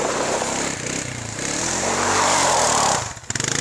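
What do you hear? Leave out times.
Kymco Maxxer 300 quad's single-cylinder four-stroke engine revving up and down over and over as the quad circles and slides in controlled skids. The pitch rises and falls with each pass and throttle burst, with brief dips where the throttle is let off.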